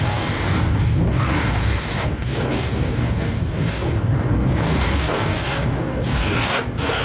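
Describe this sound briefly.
Hand plastering tool scraping and rubbing across fresh plaster in repeated strokes, with brief pauses between strokes, as the wall surface is smoothed.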